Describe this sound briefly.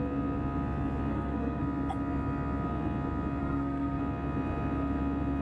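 Airbus A320-214 cabin noise: the CFM56-5B engines and airflow making a steady drone, a dense set of fixed tones over an even low rumble.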